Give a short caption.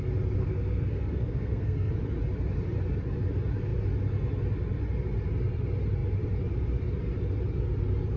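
Steady low rumble of a car's engine and tyres on the road, heard from inside the moving car's cabin at motorway speed.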